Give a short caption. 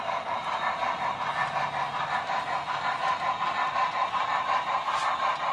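Model steam locomotive running steadily.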